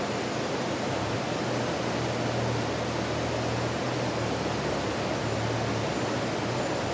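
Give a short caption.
Stream water rushing steadily, with a low rumble that swells and fades beneath it.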